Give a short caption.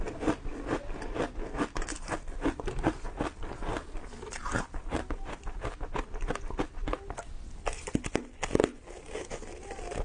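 Close-up chewing and crunching of soft, powdery ice coated in matcha powder: a continuous run of small crunches as mouthfuls are bitten and chewed.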